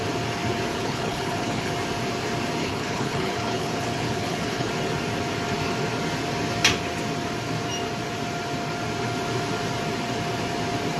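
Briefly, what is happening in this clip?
Furnace melting copper and tin for bronze, running with a steady rushing noise and a steady whine from its burner and blower.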